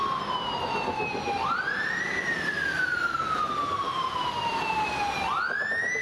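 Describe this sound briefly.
Police motorcycle sirens.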